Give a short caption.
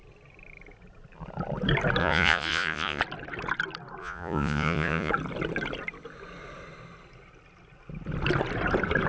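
Scuba diver breathing through a regulator underwater.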